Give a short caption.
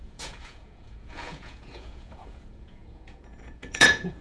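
Metal parts clinking and knocking as gloved hands handle hot cast engine cylinders and their sleeves on a steel block during shrink-fitting.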